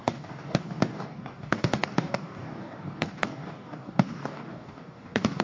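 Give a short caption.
Fireworks display.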